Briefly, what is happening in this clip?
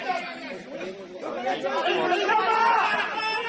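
Several people talking and calling out at once, the words indistinct.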